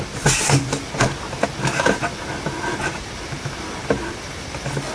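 Handling noise from a camera being readjusted: a run of knocks and fumbling clicks on the camera, loudest about half a second in and thinning out after about two seconds, with one more knock near four seconds.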